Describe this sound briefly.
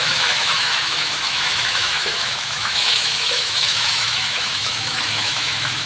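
Raw, freshly washed chicken pieces sizzling steadily in hot oil in a nonstick kadai as they are stirred with a wooden spoon, with a few faint knocks of the spoon.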